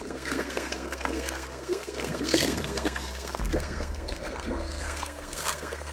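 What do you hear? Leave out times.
Small waves lapping and sloshing against shoreline rocks.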